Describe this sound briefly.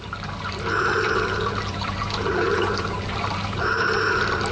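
Home aquarium's filter and pump running: a steady low hum under trickling water.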